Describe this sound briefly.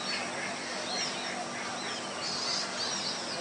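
Morning chorus of many small birds chirping and twittering.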